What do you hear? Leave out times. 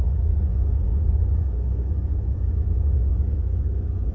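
Steady low rumble.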